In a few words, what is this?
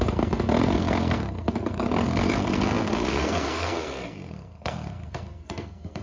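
motorcycle engine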